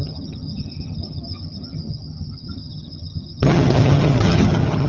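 Fireworks: quiet while the shells climb, then about three and a half seconds in, a large aerial shell bursts with a sudden loud boom that keeps rumbling, with a few sharp cracks in it.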